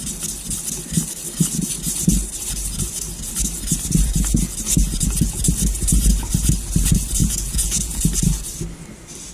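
1200-grit wet-and-dry abrasive strip being worked back and forth around a lubricated crankshaft main bearing journal, a steady hissing scrub with light knocks. It stops shortly before the end.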